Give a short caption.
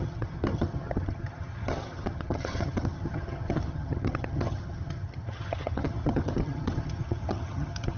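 Aerial fireworks display.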